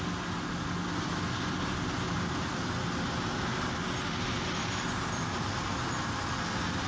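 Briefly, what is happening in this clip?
Electro-hydraulic single-arm C-frame forging hammer working hot steel over a steady shop din, landing a handful of sharp blows.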